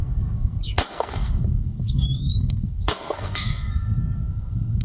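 Two shots from an Atlas Gunworks Erebus 2011 pistol, about two seconds apart. About half a second after the second shot, a steel target plate is hit and rings out, fading over more than a second.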